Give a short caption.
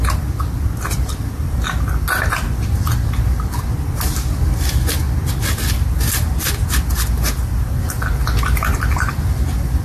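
Scattered small clicks and scratchy handling noises.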